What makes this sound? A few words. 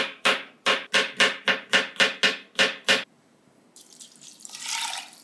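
knife chopping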